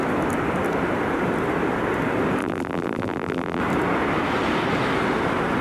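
EP2K electric locomotive hauling a passenger train as it approaches: a steady rumble and rush of the train on the rails, growing a little brighter near the end, with a few faint ticks about a second in.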